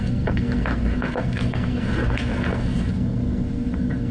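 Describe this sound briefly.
Cardboard mail package being cut open and handled: a run of irregular clicks, crinkles and knocks, over a steady low hum.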